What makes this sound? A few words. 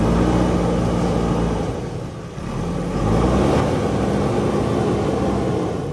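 backhoe engine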